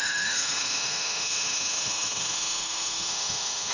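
Electric motors of a radio-controlled Junkers tri-motor model (three E-flite 10-size motors) whining steadily as it taxis on the runway. The pitch dips slightly about half a second in and then holds, and the sound grows a little fainter near the end.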